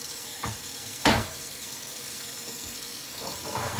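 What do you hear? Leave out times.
Kitchen faucet running steadily into a stainless steel sink.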